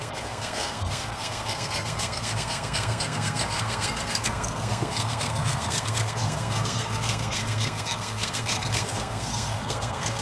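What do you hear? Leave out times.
Pencil scratching on cardboard as it traces around the edge of a paper stencil, in many short strokes, over a steady low hum.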